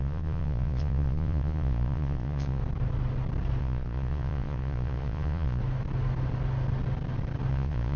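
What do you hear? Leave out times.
A car driving at steady speed, heard from inside the cabin through a 70mai A800s dashcam's microphone.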